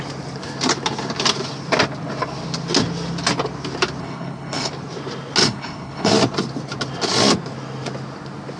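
Irregular clicks and knocks of handling inside a car cabin, about a dozen, the loudest about five and a half seconds in, with two short scraping rubs after it. A faint steady hum runs underneath and stops shortly before the end.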